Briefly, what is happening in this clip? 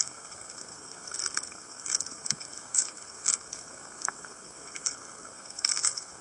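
Underwater recording in a cave with a faint steady hiss. Irregular short, hissy scraping sounds break through it, with a few sharp clicks.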